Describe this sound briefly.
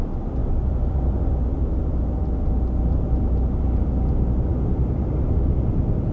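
Mercedes-Benz Actros 1848 truck heard from inside the cab at highway speed: a steady diesel engine drone with road noise.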